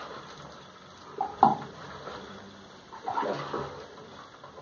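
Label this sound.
water splashing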